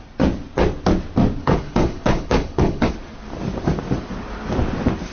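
A hand patting a newly sewn wool-filled pillow: about ten quick, even pats at roughly four a second, followed by softer fabric handling.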